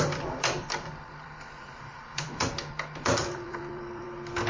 Recording of a Panasonic NV-J30HQ VCR.
pack, recording, vcr, vhs, cassette, retro, tape, loop